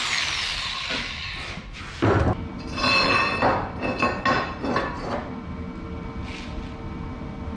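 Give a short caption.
Handheld angle grinder grinding the edges of small drilled steel plates. Its pitch sags repeatedly as it is pressed into the work, with short breaks between passes.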